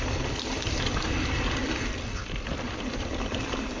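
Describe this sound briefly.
Mountain bike riding down a dirt singletrack: tyres rolling over dirt and the bike rattling over bumps, with a few sharp knocks, under heavy wind rumble on the handlebar camera's microphone.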